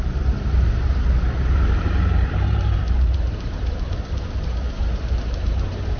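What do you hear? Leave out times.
Busy city-street traffic: cars driving past in a continuous wash of engine and tyre noise.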